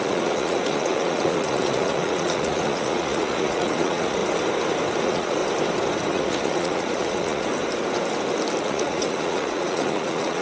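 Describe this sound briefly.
Steady rain falling on a corrugated metal (tin) roof, an even hiss of many drops.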